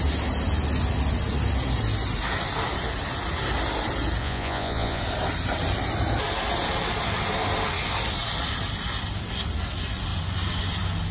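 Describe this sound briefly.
Water from a garden hose spraying onto a pair of boots and wet pavement, a steady hiss.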